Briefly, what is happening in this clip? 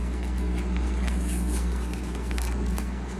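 Paper and clear tape crinkling and crackling under the fingers as a small stuffed paper squishy is handled, pressed and taped.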